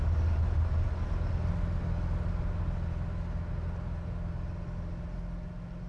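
Interior drive noise of a 1967 Ford Mustang with a Blue Print Engines 302 V8: steady engine and road rumble heard from inside the cabin at highway cruise, fading out gradually.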